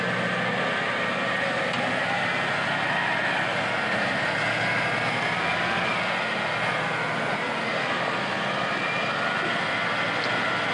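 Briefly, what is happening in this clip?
Engine of a lifted Jeep Cherokee XJ running steadily at low revs as the truck crawls slowly over a rocky trail.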